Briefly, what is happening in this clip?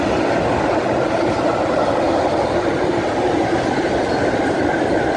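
Freight train of open wagons behind a TRAXX electric locomotive rolling past at speed: a steady rumble and rattle of wheels on the rails.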